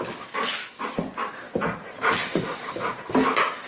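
A dog panting in short, irregular puffs while playing.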